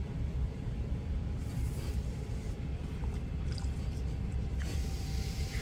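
Electric potter's wheel running steadily with a low hum and a faint whine, under the wet rubbing and squishing of hands working soft clay as the well of a cylinder is opened. The wet rubbing comes in short stretches about two seconds in, around four seconds, and from about five to six seconds.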